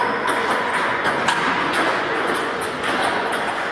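Table tennis balls clicking off bats and tables in a rally, with quick irregular clicks from several tables playing at once.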